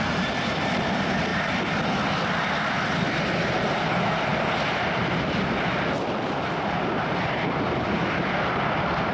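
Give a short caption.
Boeing 737-800's twin CFM56-7B turbofan engines at low thrust.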